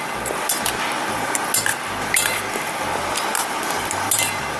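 Metal chopsticks clinking and scraping against a brass bowl while noodles are mixed, in sharp, irregular clinks about once every half second to second.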